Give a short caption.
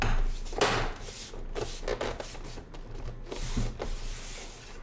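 Plastic back cover of a Lenovo IdeaCentre all-in-one PC being pinched back onto its frame by hand.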